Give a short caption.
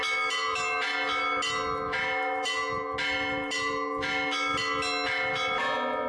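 Russian Orthodox church bells rung by hand from ropes: a row of small bells struck rapidly in a continuous ringing pattern.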